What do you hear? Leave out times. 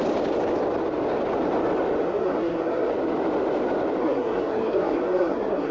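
BR Standard Class 8P No. 71000 Duke of Gloucester, a three-cylinder steam locomotive, working hard up a long gradient with a train of coaches.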